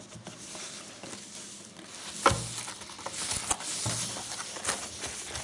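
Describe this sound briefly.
Plastic packaging sleeve crinkling and rustling in irregular bursts as a keyboard dock is slid out and unwrapped, with a few sharp knocks of handling.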